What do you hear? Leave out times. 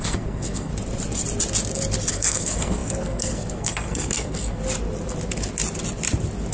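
Green wrapping tape rustling and crinkling as it is stretched and wound around a thin wooden stick.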